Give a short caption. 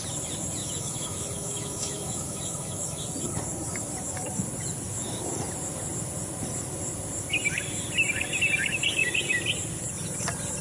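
Steady high-pitched trilling of insects such as crickets.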